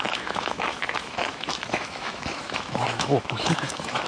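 Footsteps of a person walking along a forest trail: a run of short, irregular steps. A faint voice is heard briefly about three seconds in.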